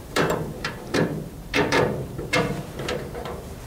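A metal cam lock being fitted into a steel cabinet door: about six light, unevenly spaced metallic clicks and knocks of the lock against the sheet-metal door.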